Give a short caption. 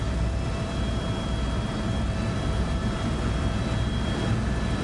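Helicopter engine and rotors heard from inside the cabin in flight: a loud, steady low rumble with thin, steady whining tones above it.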